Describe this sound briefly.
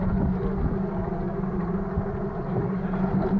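An inflatable lifeboat's outboard engines idle steadily under wind and water noise.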